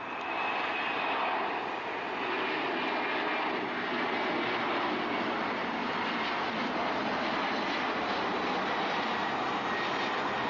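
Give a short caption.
Boeing 767-300 freighter's twin jet engines at takeoff power as it lifts off and climbs out.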